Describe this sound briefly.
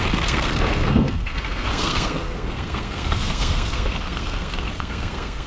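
Mountain bike descending a rocky dirt trail at speed: wind buffeting the camera microphone over tyres crunching on dirt and stones and the bike rattling.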